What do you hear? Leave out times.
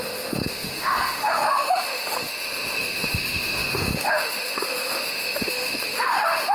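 A vixen (female fox) in heat calling again and again.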